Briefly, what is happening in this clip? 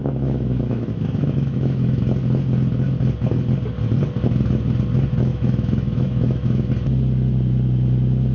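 Nissan 350Z's 3.5-litre V6 just after starting.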